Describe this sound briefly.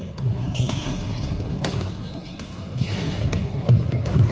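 Badminton rackets striking a shuttlecock during a doubles rally.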